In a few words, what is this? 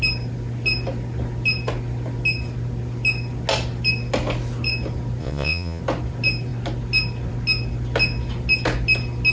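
circuit breaker finder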